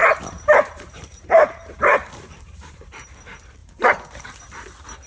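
German shorthaired pointer barking and yelping while fighting a wild hog: five short, sharp calls, two quick pairs and then one more near the end.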